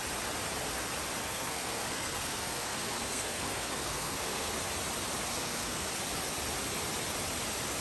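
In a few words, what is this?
stream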